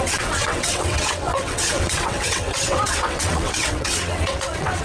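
Cooking utensils knocking and clinking against dishes and pans, in a quick uneven rhythm of about two to three knocks a second, some of them with a short metallic ring, over a steady low rumble.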